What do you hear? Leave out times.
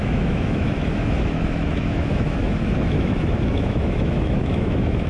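Motor scooter being ridden, heard from the rider's camera: a steady rush of engine and road noise.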